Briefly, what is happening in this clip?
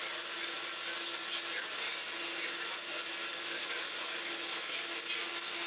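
Small benchtop milling machine running steadily under power, a constant whir with a high hiss, while the table is fed by hand through a cut.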